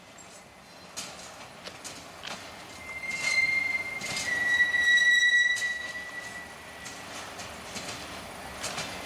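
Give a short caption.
Freight train of tank wagons rolling past.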